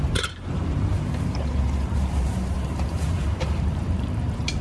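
Gas burner running steadily under a frying pan of oil, a low, even rumble. A sharp metal clink about half a second in, and a couple of light clicks near the end.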